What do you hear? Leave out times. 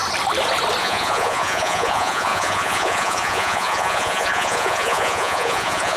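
Steady babbling of running water, like a small stream, with a few short, faint high chirps over it.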